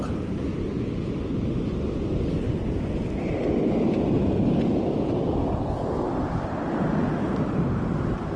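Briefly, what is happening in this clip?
Wind buffeting the microphone over the wash of surf.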